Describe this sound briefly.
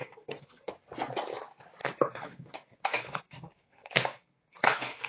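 Cardboard box of O-Pee-Chee Platinum hockey card packs being torn open, with the packs and their plastic wrapping crinkling and tearing as they are pulled out and handled, in irregular rustling bursts.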